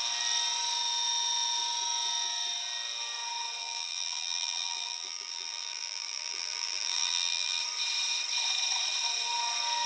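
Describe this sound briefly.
Metal lathe turning an alloy wheel centre.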